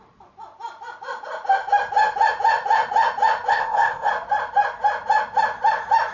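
Black-and-white ruffed lemurs giving their loud roar-shriek call: a rapid, pulsed calling that starts about half a second in, builds quickly to about four loud pulses a second, and stops abruptly at the end.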